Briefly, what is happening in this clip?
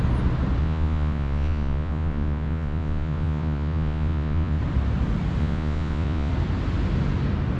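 Road traffic.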